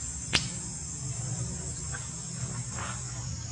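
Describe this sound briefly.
Insects droning steadily at a high pitch.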